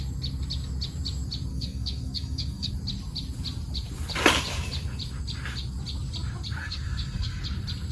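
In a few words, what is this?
chirping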